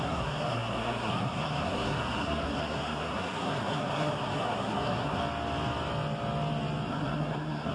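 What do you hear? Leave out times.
Two newly replaced refrigeration compressors in an air-handling unit running together with a steady hum made of several even tones. Both compressors are running normally.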